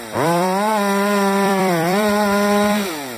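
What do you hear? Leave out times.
Small two-stroke chainsaw running and being revved in repeated bursts, the pitch surging up and falling back several times.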